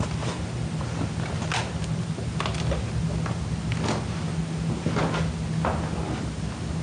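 Scattered light knocks and clicks, about six at uneven intervals, from someone moving about a small room, over a steady low hum.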